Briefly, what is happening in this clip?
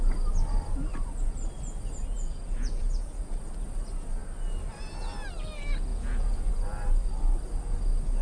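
Spotted hyenas calling.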